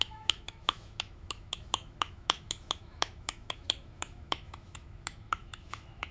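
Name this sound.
clicking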